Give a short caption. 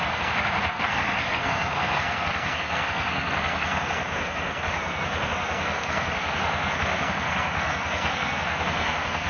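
Mobile diesel-powered corn sheller running steadily under load, its engine and threshing drum working as corn cobs are fed through and shelled.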